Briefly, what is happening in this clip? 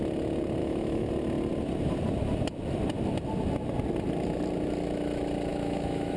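Go-kart's small engine running at speed, its pitch rising and falling again and again as the throttle opens on the straights and eases into the corners.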